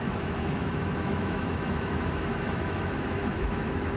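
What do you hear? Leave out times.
Steady airliner cabin noise in flight, heard inside the lavatory: a constant low rumble of engines and airflow with a steady hum.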